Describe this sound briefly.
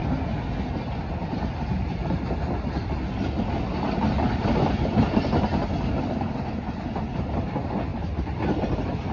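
Diesel-hauled passenger train passing close by.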